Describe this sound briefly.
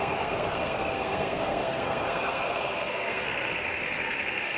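Radio-controlled model truck running, with a steady high motor whine whose pitch shifts slightly a few times.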